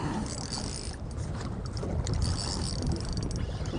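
Steady wind and sea noise aboard a small boat on choppy water, a low rumble under a high hiss, with a light click a little after two seconds in.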